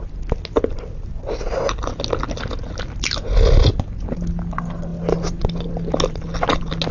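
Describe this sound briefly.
Close-up wet chewing and mouth smacks of a person eating soft-boiled eggs in spicy sauce, with many short irregular clicks, and sips of sauce from a wooden spoon.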